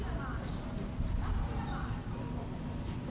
campo s. pietro, castello, venezia